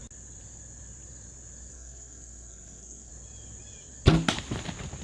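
Bow shot: a sharp thwack of the string and the arrow striking home about two-thirds of the way through, then deer crashing off through dry leaves and brush. A steady high chorus of insects runs underneath.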